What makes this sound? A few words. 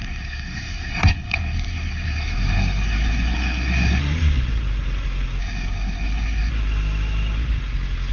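motorcycle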